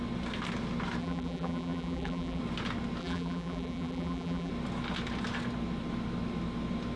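Raw bratwursts being set by hand into a ceramic slow cooker crock: a few soft, scattered taps and knocks over a steady low hum.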